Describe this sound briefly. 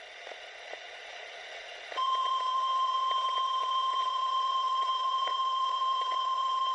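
NOAA Weather Radio alert coming through a weather alert radio's speaker.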